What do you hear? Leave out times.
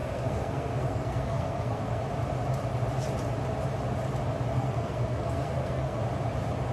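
A steady low droning hum that holds unchanged throughout.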